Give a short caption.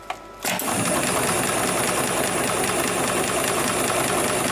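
HIGHTEX 7273PLK automatic programmable pattern sewing machine. It hums faintly with two sharp clacks.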